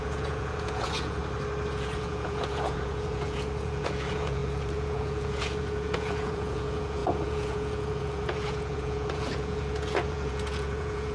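Fishing boat's engine running steadily with an even low hum and a constant droning tone. A few short, sharp clicks and taps stand out over it, the loudest about halfway through and again a few seconds later.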